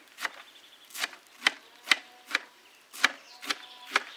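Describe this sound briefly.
Knife chopping fresh green herbs against a metal tray.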